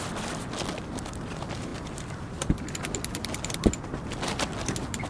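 Fabric rustling and light clicks as a one-touch pop-up tent is pulled out and spread on grass, with two sharp knocks a little over a second apart midway.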